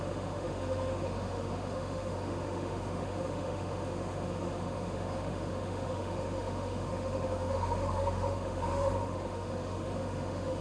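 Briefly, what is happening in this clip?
Diesel engines of a JCB backhoe loader and a John Deere 5050D tractor running steadily under work.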